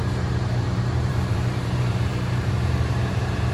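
Corded electric hair clippers running with a steady low buzz.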